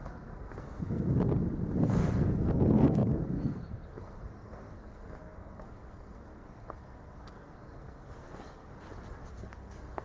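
Footsteps on paving stones while walking. About a second in, a loud, low rumbling noise rises for about two seconds before dying away.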